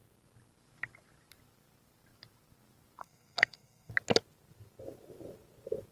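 Underwater sound while snorkeling: scattered sharp clicks, loudest in a cluster about three and a half to four and a half seconds in, followed by a muffled burbling of water.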